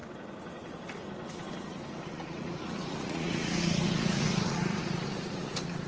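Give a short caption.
A motorcycle passes close by.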